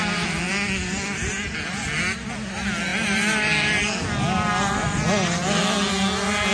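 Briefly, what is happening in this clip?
Motocross motorcycle engines racing, revving up and down through gear changes and corners.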